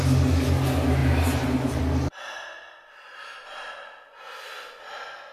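A loud, deep rumble cuts off suddenly about two seconds in. It is followed by a man's quieter, heavy breaths and gasps, about one a second.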